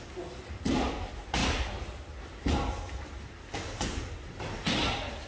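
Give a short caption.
Gloved strikes landing on Muay Thai pads: about half a dozen sharp smacks at irregular intervals.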